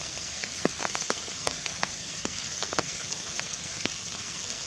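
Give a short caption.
Steady rain hiss with many drops ticking irregularly, close by and at no even rhythm.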